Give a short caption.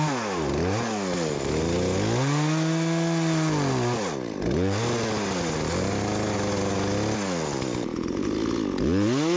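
Gas chainsaw revving up and falling back again and again as it cuts through fallen branches.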